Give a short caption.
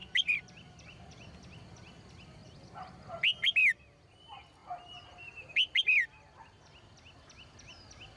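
Caged red-whiskered bulbul calling.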